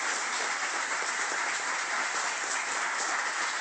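A small group of people in a dojo applauding steadily.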